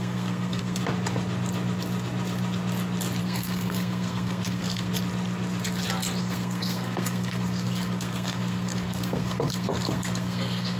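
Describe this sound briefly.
Eating sounds at a table: scattered soft clicks and taps of fingers and dishes on an enamel plate as food is eaten by hand.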